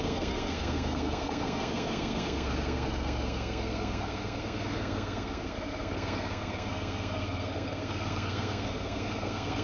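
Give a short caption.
Suzuki V-Strom 650's V-twin engine running steadily while the motorcycle rides over a gravel road, with tyre and road noise underneath.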